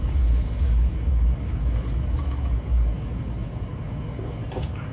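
A low, uneven rumble of background noise, with no speech.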